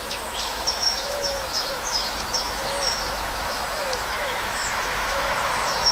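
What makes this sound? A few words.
songbird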